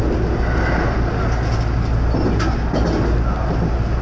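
JR West 521 series electric train running along the line, heard from inside its front car: a steady low rumble of wheels on rail, with a few short knocks about halfway through.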